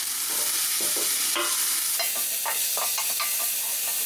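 Chopped red onion, garlic and ginger sizzling in oil in a stainless steel pan, stirred with a wooden spatula that scrapes and knocks against the pan several times over a steady hiss.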